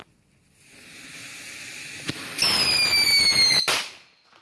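Magicien du Feu 'Scream' firecracker going off: its fuse hisses and builds, then a loud, falling, screaming whistle lasts just over a second and ends in a sharp bang near the end.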